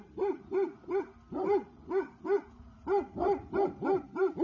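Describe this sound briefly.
Bhotia guard dogs barking on alert, rapid and repeated in long runs broken by short pauses, warning off something beyond the property.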